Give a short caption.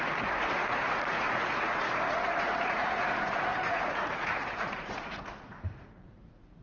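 Auditorium audience applauding.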